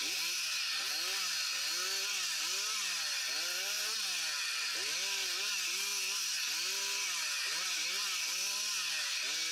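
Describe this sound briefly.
Two-stroke chainsaw cutting through spruce wood.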